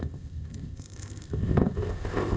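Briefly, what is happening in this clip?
Spinning reel being cranked while a small bass is fought and reeled in to a kayak.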